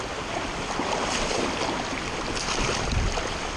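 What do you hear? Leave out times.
Shallow creek water running over rocks.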